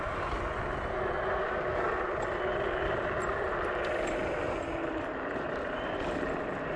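Dual-motor electric scooter ridden at speed: wind rush on the microphone and road noise from its 11-inch off-road tyres, with a faint motor whine that rises as it accelerates and then eases. Occasional light metallic clinks come from an aluminium keyring jiggling while riding.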